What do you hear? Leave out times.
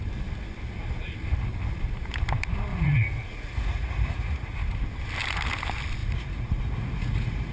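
Steady low drone of a sportfishing boat trolling, with the wash of its wake and wind on the camera microphone.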